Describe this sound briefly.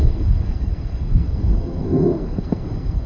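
Wind buffeting the microphone in irregular low gusts, mixed with handling noise as a baitcasting rod is cast.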